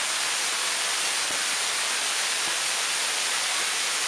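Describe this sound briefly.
6-inch spark gap Tesla coil running, its spark gap firing and streamers leaping from the toroid with no breakout point fitted: a loud, steady hissing of sparks, with a few sharper cracks now and then.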